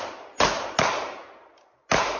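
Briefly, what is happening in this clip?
Handgun shots from several shooters firing at once.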